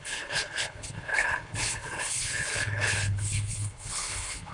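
A hand rustling and scraping through dry chopped straw, pressing a hollow into it to shape a nest, in soft irregular scuffs.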